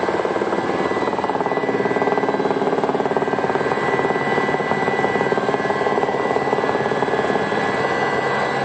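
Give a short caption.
Aerospatiale Alouette II SA318C helicopter in flight, heard from inside the cockpit: the Turbomeca Astazou turboshaft's steady high-pitched whine over the rush of rotor and airflow noise.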